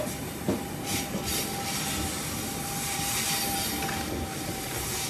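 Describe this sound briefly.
Double-deck electric passenger train running past along a curved platform, its wheels clicking over the rail joints.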